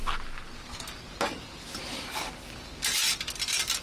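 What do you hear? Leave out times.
Metal clinks and scraping as a folding metal stove stand is handled and unfolded on a wooden board.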